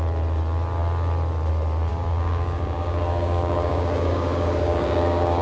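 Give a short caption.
Zivko Edge 540 aerobatic plane's six-cylinder Lycoming piston engine and propeller held at a steady run-up for a magneto check before takeoff.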